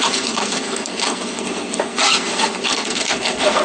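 Zipper of a fabric chess carry bag being pulled shut in several short strokes, the longest about two seconds in, with cloth rubbing and handling clicks in between.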